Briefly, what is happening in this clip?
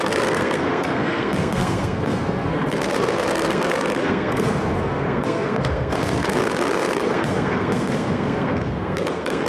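Castillo fireworks display firing a dense, continuous barrage of aerial shell bursts and crackle, many reports overlapping with no pause.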